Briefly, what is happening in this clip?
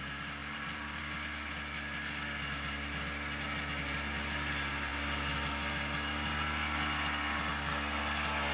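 Polaris 250 4x4 ATV engine running steadily in low range under the load of a full wagon of wood rounds, growing gradually louder.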